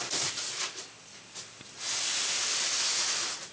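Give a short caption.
A large cardboard shipping box being cut open with a pocket knife and handled: scattered clicks, scrapes and a few sharp knocks of blade and cardboard.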